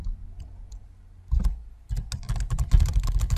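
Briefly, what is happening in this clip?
Computer keyboard typing.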